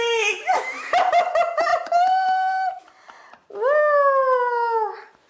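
A woman laughing and letting out high, drawn-out exclamations, ending in one long falling 'ooh' about four seconds in.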